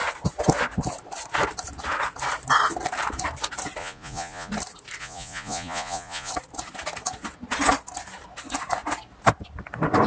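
Hands squeezing and kneading chopped banana-trunk pith (ubod ng saging) in a stainless steel bowl: a dense, irregular wet crackling and squishing of the shreds.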